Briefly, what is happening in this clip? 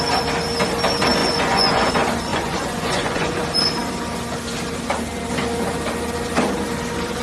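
Hydraulic scrap metal shear working scrap rebar: a steady hum from its hydraulic power unit.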